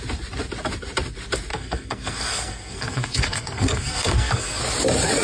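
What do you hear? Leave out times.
A replacement car radio head unit and its plastic dashboard trim are handled and pressed into the centre console. Scattered knocks and clicks of plastic on plastic come through, with a few louder thumps, over a low steady rumble.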